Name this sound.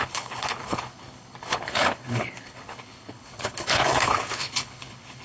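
paper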